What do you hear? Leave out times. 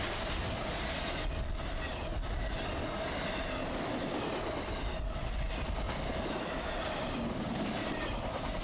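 Intermodal freight train of double-stack container well cars passing at speed at close range: a loud, steady rumble and rush of the cars, with wheels clacking over the rails and a thin steady whine running underneath.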